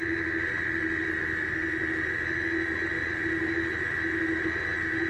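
Stand mixer motor running on a very low speed with a steady whine, its paddle attachment beating flour into cookie dough in a steel bowl.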